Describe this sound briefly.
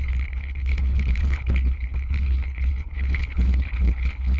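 Wind rumbling on the microphone over the rattle and clatter of a hardtail mountain bike descending a dirt trail, with frequent short knocks as it hits bumps.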